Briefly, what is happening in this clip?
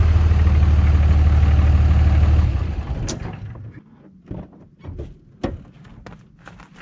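Cummins 5.9-litre inline-six turbo diesel of a 2003 Dodge Ram 2500 pickup running as the plow truck drives up and pulls in.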